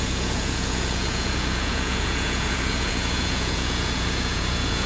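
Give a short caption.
Creality Falcon 2 22 W laser engraver running a cut in plywood: the steady rush and hum of its air-assist pump and cooling fans.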